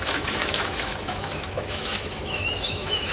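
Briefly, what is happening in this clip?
Gloved hands scooping potting soil from a plastic bag and dropping it into a large plastic planter, heard as a few short rustling scrapes.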